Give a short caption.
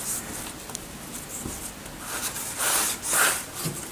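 Hands working soft black-sesame bread dough on a flour-dusted pastry mat: faint scratchy rustling of fingers and dough on the floury surface.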